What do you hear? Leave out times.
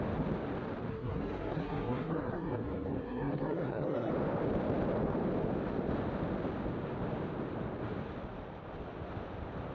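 Wind rushing over the microphone of a camera mounted on a moving recumbent bicycle, with tyre noise underneath.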